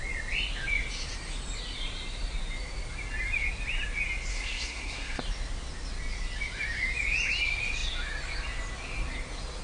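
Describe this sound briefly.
Dawn chorus: several songbirds singing at once, a dense run of overlapping chirps, trills and warbles, over a steady low background hum.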